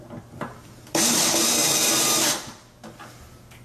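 Small cordless screwdriver running for about a second and a half, driving a screw through a metal drawer rail into the side panel. The screw is only being started, not tightened all the way.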